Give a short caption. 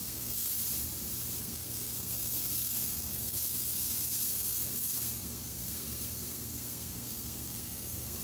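Airbrush spraying paint in hissing bursts.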